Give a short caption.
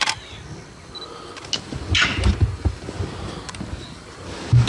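Camera shutter clicks, about half a dozen, spaced irregularly.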